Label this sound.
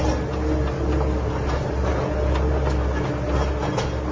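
motor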